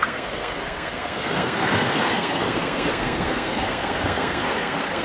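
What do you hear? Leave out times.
Lake surf breaking and washing against a rocky shore.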